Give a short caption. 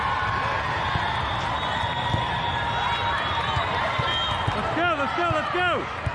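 Volleyball in play in a large hall: a steady din of many overlapping voices from players and spectators, with the thuds of volleyballs being hit and bouncing on the floor and sneakers squeaking on the court.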